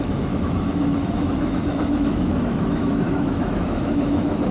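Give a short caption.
Steady low rumble of a freight train's double-stack container cars rolling past on the rails, heard from inside a car.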